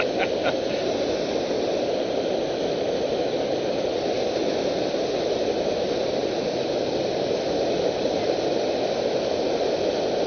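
Steady rush of river water pouring over a low-head dam: a dense, even roar with no change.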